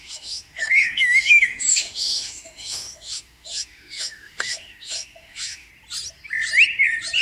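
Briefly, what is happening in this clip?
Songbird nestlings begging in the nest.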